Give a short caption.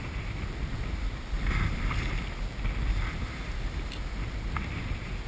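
Water lapping and sloshing against a float tube, with small splashes now and then, over a low wind rumble on the microphone.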